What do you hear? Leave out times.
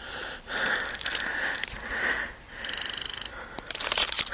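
A person breathing hard and fast, puffing in and out over and over.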